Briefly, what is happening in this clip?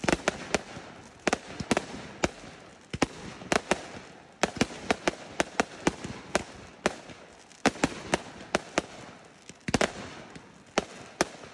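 Fireworks display.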